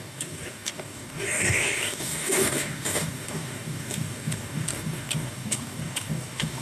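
Close-miked eating of fried chicken: irregular wet mouth clicks and chewing sounds, with a brief crackling rustle about one and a half seconds in as the crisp chicken is pulled apart by hand.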